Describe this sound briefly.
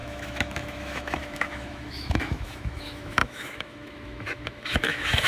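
Handling noise.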